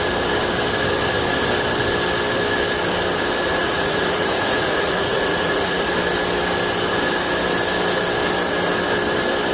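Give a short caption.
Compressed-air paint spray gun hissing steadily while spraying paint onto a car body, over a steady motor hum.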